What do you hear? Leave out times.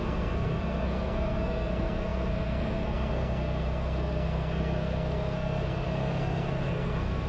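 Motorcycle engine running steadily on the road.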